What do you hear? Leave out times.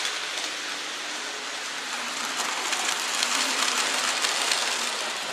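N-scale model container freight train running past on the layout's track: a steady metallic rolling rattle of small wheels on rails and points, with light clicks.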